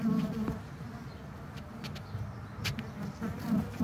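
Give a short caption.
Honey bees buzzing close to the microphone at a hive entrance.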